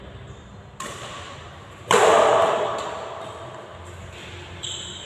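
Badminton rally in a large hall: rackets striking the shuttlecock and footwork on the court. A loud sudden sound about two seconds in rings out in the hall's echo.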